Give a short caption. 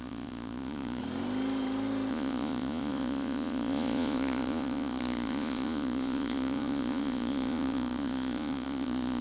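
Yamaha XTZ 750 Super Ténéré's parallel-twin engine running at low speed under a constantly shifting throttle, its pitch wavering up and down.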